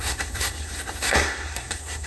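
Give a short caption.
Kitchen knife cutting an apple into pieces.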